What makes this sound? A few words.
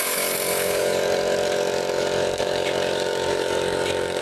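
engine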